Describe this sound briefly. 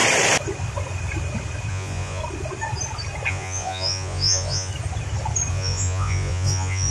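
Stream water rushing and splashing close up as a bundle of taro leaves and stalks is swished through it, in two stretches that start and stop abruptly.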